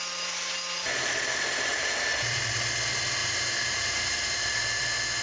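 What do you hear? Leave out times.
Power tools grinding and sanding a steel axe head in several stretches.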